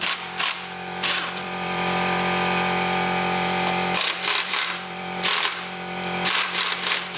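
A cordless power tool's motor running steadily, driving out the bolts that hold an under-engine splash shield. One long run of about four seconds is followed by several shorter runs, with short knocks and clatter between them as the bolts and shield come loose.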